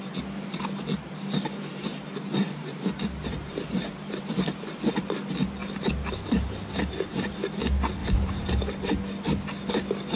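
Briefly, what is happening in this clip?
Wenger Blades Beohawk axe blade, gripped up by the head, shaving curls down a stick of wood to make a feather stick: repeated short scraping strokes of steel on wood.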